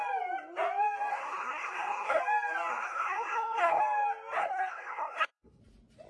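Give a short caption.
Siberian huskies howling and yowling together.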